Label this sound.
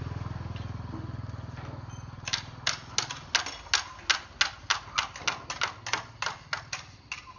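hammer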